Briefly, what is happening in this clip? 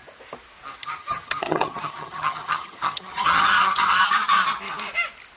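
Domestic geese honking among clucking chickens.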